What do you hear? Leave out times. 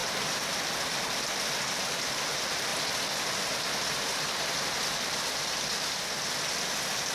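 Steady downpour of rain splashing onto a swimming pool, a paved pool deck and a tiled terrace.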